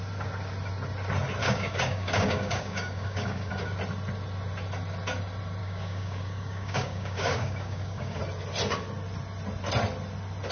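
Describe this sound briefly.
Hitachi hydraulic excavator's diesel engine running steadily as the machine works.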